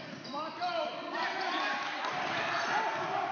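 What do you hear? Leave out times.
Basketball bouncing on a hardwood gym floor, with short high sneaker squeaks and voices shouting on the court. The sound echoes around the large hall.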